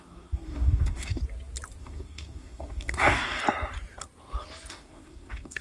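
A person chewing and crunching food, most likely an energy bar, with scattered small clicks and a louder crunch about three seconds in.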